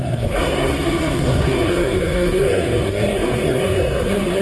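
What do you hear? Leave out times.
1975 Yamaha RD350's two-stroke parallel-twin engine under way on the road. Its note rises and falls with the throttle and breaks off and picks up again several times.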